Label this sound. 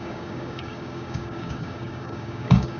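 computer mouse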